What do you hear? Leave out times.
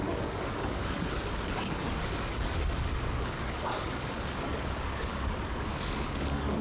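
Meltwater rushing steadily through a swollen brook, with wind buffeting the microphone.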